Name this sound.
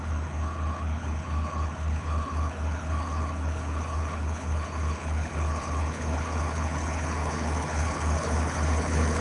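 road roller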